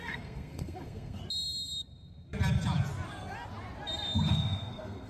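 Referee's whistle blown twice: a sharp blast about a second in and a longer, fainter one about three and a half seconds in. Spectators talk and shout around it.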